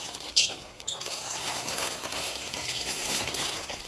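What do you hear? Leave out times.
Plastic courier mailer being torn open and handled, crinkling and rustling.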